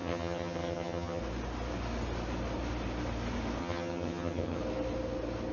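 Taipei Metro train running along an elevated guideway, heard from inside the car: a steady low rumble with a thin motor whine that fades about one and a half seconds in and returns near the end.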